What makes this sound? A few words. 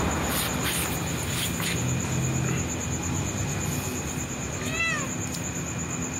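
cat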